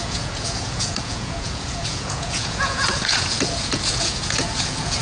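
A few sharp, scattered crackles of thin plastic as a long-tailed macaque handles and bites a clear plastic cup, most of them bunched in the second half.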